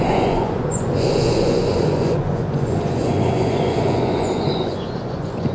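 A person breathing slowly close to the microphone while resting after holding a back-strengthening pose. Each breath is an airy swell that rises and fades over a second or so, over a low steady hiss, with two faint short high chirps.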